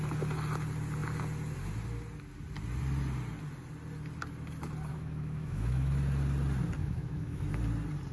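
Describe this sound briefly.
Jeep Cherokee XJ's engine running at low speed, with several short bursts of throttle as it crawls over rock ledges, and occasional faint clicks.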